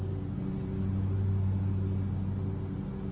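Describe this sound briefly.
Lawn mower engine running steadily.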